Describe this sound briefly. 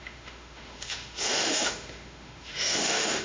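Eating ramyun noodles.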